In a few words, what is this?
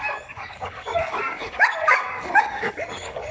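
dog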